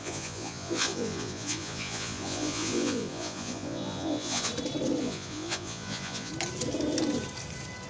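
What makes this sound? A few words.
pigeon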